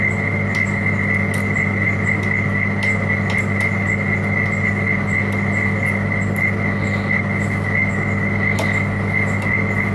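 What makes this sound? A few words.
insect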